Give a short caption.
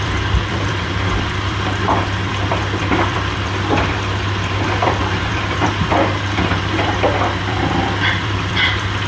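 Hotpoint NSWR843C front-loading washing machine on its final rinse: the drum turns wet laundry through the rinse water, with steady sloshing and irregular splashes and soft thuds of falling clothes over a constant low hum.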